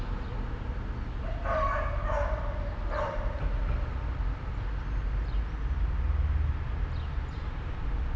all the mornings of the ... - jun 13 2013 thursday 07:07